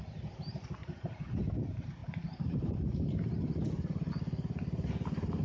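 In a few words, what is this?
motorcycle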